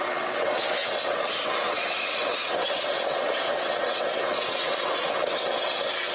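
Vacuum cleaner running steadily at full speed, sucking out the bottom of a car's air filter box, with small crackles and rattles of debris going up the nozzle.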